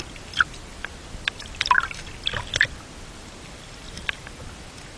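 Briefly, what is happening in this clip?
Underwater water sounds.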